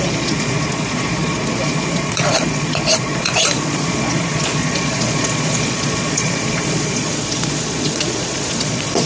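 Minced garlic sizzling steadily in hot cooking oil in a frying pan. A few sharp clicks come about two and a half to three and a half seconds in, and near the end a spatula stirs through the garlic with a cluster of louder taps against the pan.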